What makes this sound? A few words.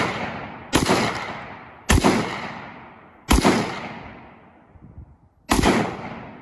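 rifle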